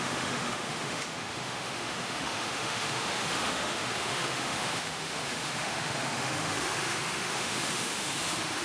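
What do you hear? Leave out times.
Dense street traffic: many small motorcycle and scooter engines mixed with cars, a steady wash of engine and road noise.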